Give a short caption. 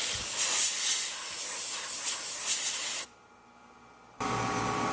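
Milling machine cutting chrome-plated 1045 steel as the cutter feeds into the centre of a leveling pad, a steady running whine mixed with the hiss of mist coolant spray.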